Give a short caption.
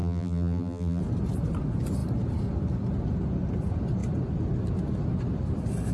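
Steady low drone of an airliner cabin in cruise.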